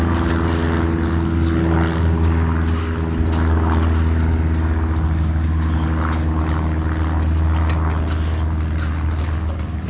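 A steady low engine drone with scattered light clicks and taps from a BMX bike being worked on concrete.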